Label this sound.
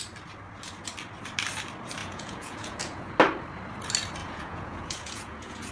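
spray can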